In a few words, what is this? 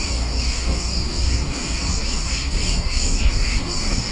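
cricket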